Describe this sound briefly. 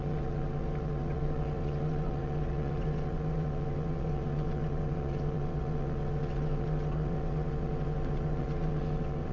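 Steady electrical hum, a stack of several unchanging pitches, with no other sound standing out.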